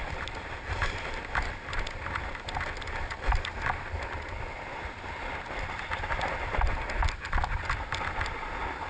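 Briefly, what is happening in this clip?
Fat-tyre mountain bike riding over snow: a steady crunch and rumble of the tyres, with frequent clicks and rattles from the bike and a few harder knocks as it goes over bumps.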